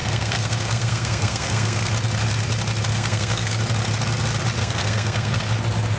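Top Fuel dragster's supercharged nitromethane Hemi V8 idling at the starting line, a loud steady low drone with no revving.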